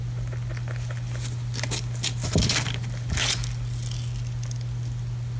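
Ducklings shifting on newspaper bedding: a short spell of paper rustling and crinkling, with a few soft taps, about one to three seconds in.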